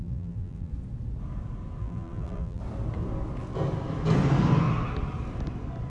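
Crash-test footage playing through a conference room's speakers: a 1959 Chevrolet Bel Air and a 2009 Chevrolet Malibu colliding in an offset head-on crash, a loud crunch of metal about four seconds in that dies away over about a second. A faint steady tone comes before it.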